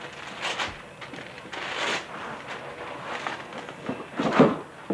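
A small child handling the cardboard box of a toy globe: scattered short rustles and bumps, with the loudest one about four and a half seconds in.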